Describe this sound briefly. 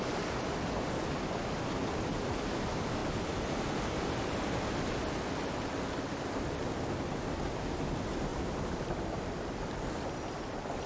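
Storm ambience: a steady wash of wind, rain and surf.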